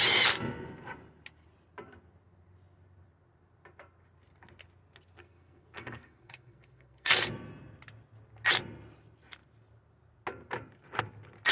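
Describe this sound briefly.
Earthquake impact wrench hammering a tie rod end nut down in short bursts.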